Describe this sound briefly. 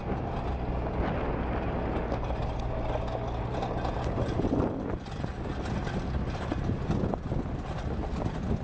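4x4 jeep's engine running under load as it climbs a rough, stony dirt track, its pitch stepping up and down, with tyres crunching over gravel and the vehicle jolting and rattling.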